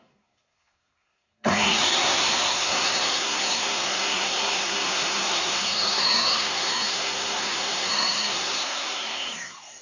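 DeWalt DWE7485 compact table saw with no load, its motor switched on a couple of seconds in, whining up to speed and running fairly loud and steady for about seven seconds. It is then switched off and its brake slows the blade with a falling whine, quiet again within about two seconds.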